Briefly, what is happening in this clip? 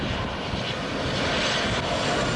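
Boeing 737 jet engines on short final for landing.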